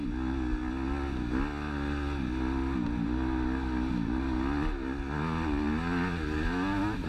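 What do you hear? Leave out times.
Motocross bike engine, heard up close from a camera on the bike, revving up and down again and again as the throttle is opened and closed through the track's straights and turns, with a few sharp knocks from the bike over the rough dirt.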